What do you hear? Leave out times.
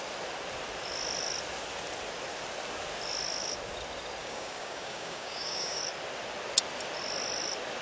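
Strong wind blowing steadily across the microphone.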